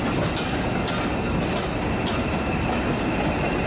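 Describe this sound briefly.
A train of heritage passenger coaches running past with a steady rumble and repeated wheel clicks over rail joints.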